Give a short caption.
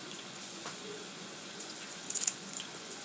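Boiled crawfish being peeled by hand: faint crackling and small clicks of the shells.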